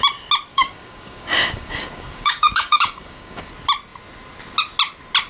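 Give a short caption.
Squeaker in a plush dog toy being squeezed by hand.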